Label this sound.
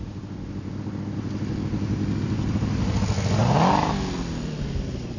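race car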